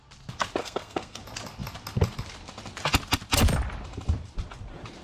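Airsoft guns firing in a game: scattered sharp pops and clicks at irregular spacing, louder around three and a half seconds in. A loud, sudden noise starts just at the end.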